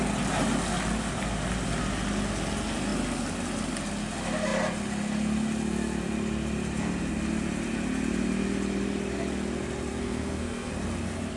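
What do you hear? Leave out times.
Volvo FM truck's diesel engine pulling a lowboy trailer with a 34-ton excavator, running steadily under heavy load as it drives past.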